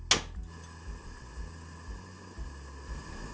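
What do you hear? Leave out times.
Portable gas stove being lit.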